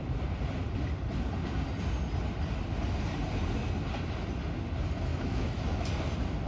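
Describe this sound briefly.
Freight train of autorack cars rolling steadily past: a continuous rumble of steel wheels on rail, with scattered clanks and rattles from the cars.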